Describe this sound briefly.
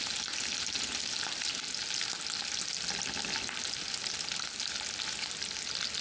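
Meat frying in hot fat in a skillet.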